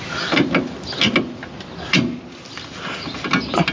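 Sharp metallic clicks in short, irregular groups as a wrench works a tight shock-mount bolt loose.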